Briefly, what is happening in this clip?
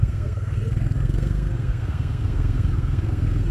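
Small motorbike engine running as it rolls slowly through a busy street market, under a steady low rumble, with other scooters and people's voices around it.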